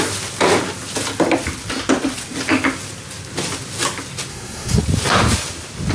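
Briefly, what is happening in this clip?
Cardboard shipping box being opened and handled: irregular thumps, knocks and scrapes of cardboard flaps, with rustling of plastic wrap.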